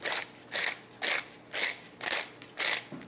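Tall stainless pepper mill grinding peppercorns, its top twisted by hand in a steady rhythm of short crunching rasps, about two a second.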